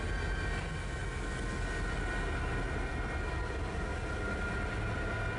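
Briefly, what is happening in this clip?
Railroad crossing signal bells ringing steadily over the low rumble of a BNSF locomotive and its train passing over the road crossing.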